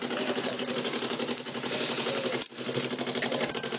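Electric fuel pump on a Rover P6 V8 ticking rapidly and evenly with a low hum as it runs with the ignition on, briefly dipping about two-thirds of the way through.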